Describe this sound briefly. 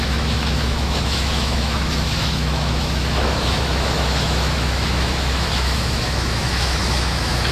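Fire hose nozzle spraying a full stream of water onto smouldering debris, a steady loud rushing hiss, over the steady low hum of an engine.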